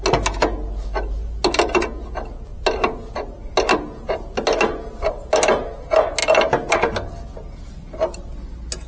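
Irregular metallic clicks and clanks from hand work on the blade-wheel housing and fittings of a portable band sawmill during a blade change, busiest in the middle.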